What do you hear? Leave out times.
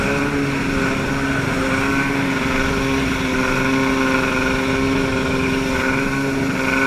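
Boat engine running at a steady speed.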